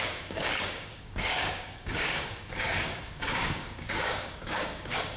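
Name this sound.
file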